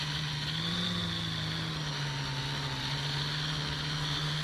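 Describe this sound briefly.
Electric motors and propellers of an HK Dead Cat FPV quadcopter whining steadily, heard from the onboard camera.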